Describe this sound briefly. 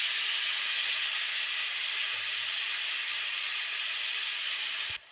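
Mixed vegetables (cauliflower, carrot, potato, tomato) sizzling steadily in hot oil in an iron kadai, turned now and then with a silicone spatula.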